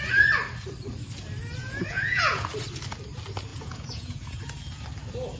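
An animal calling twice, two short loud cries about two seconds apart, each falling in pitch, over a steady low background hum.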